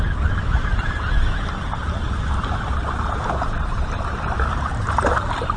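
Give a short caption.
Wind rumbling on a head-mounted camera microphone over water lapping around a small boat.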